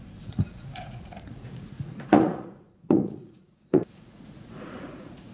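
A few knocks and thunks of a metal spoon against a cardboard seed tray and plate as soil is spooned into the cells, with one short ringing clink; the two loudest thunks come about halfway through.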